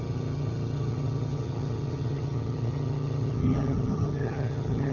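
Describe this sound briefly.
Steady low hum inside a Sapporo Tozai Line subway car standing at a station.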